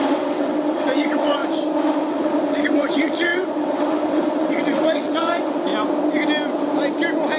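Jubilee line tube train running through a tunnel: a loud, steady drone with a constant hum at two pitches, with people talking over it.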